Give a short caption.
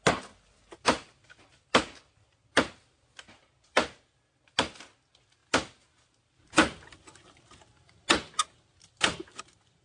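Chopping with a blade into wood.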